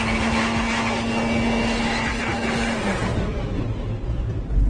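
Electric air blower blowing dust out of the router's motor housing: a steady rush of air over a low steady motor hum, switched off about three seconds in and winding down.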